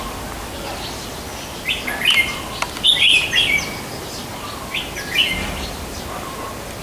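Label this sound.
bulbul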